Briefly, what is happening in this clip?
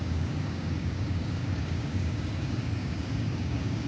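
Freight train of hopper wagons rolling past close by.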